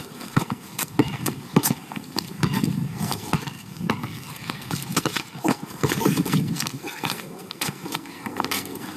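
A basketball dribbled on an outdoor asphalt court, sharp bounces coming about every half second at first, then less regularly.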